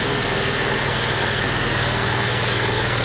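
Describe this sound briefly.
Engine of a homemade tank running steadily as it moves, its note shifting up and down a few times.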